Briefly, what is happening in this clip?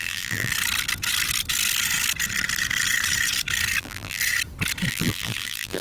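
A hand scraper's blade scraping old gasket material off the steel flange of a bus's rear axle shaft, cleaning the sealing face for a new axle gasket. It is a harsh, hissy scrape in repeated strokes with short pauses between them.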